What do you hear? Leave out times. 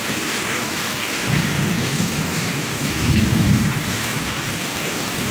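Steady heavy rain with low rumbles of thunder.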